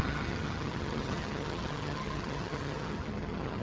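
Steady street traffic noise, with cars and vans passing close by.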